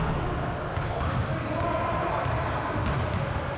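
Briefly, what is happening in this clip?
Basketball bouncing during play on a gym court, with sharp impacts scattered through, and players' voices in the background.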